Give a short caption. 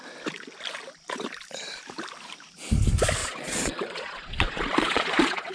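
Water splashing and dripping as a flathead catfish is pulled from the river and handled.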